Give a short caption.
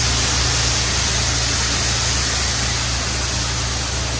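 WashBot Transformer 3XM in-bay car wash gantry spraying water and foam from its nozzles onto a car: a loud, steady hiss.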